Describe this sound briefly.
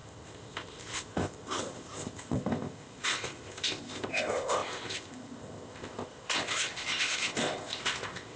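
Parts of a steel barrel smoker being handled during unpacking: irregular metallic clanks and knocks, with rustling of plastic wrapping and cardboard packing in between.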